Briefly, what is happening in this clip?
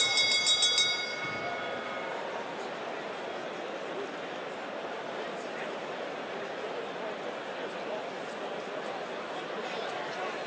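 Arena crowd murmuring steadily.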